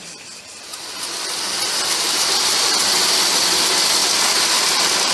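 G-scale model steam locomotive passing close by with its freight train: a steady hissing rush that swells about half a second in and stays loud, with faint regular ticking.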